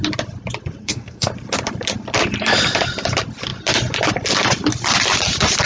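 A paper bag of almond flour being torn open and crinkled by hand: a rapid string of sharp crackles and rips, with denser rustling about two and a half seconds in and again near the end.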